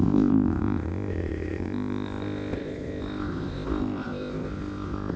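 KTM 450 supermoto's single-cylinder four-stroke engine under way, revving up and easing off several times so its pitch rises and falls, over steady wind rush.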